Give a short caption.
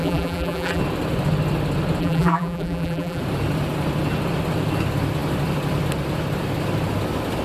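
Heavy diesel engine of earthmoving machinery running steadily.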